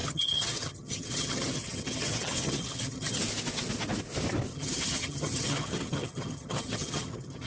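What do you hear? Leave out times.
A plastic bag crinkling and rustling as white granules are tipped out of it into a glass bowl of liquid.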